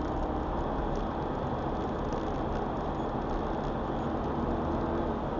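Steady road and engine noise heard from inside the cabin of a car driving along a concrete road, with the tyres running on the pavement.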